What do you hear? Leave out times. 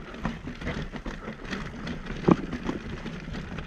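Mountain bike rattling down a trail of loose stone slabs: a steady clatter of tyres, chain and frame on rock.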